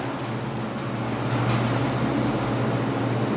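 A cloth wiping a whiteboard, a steady rubbing swish, over a low steady hum.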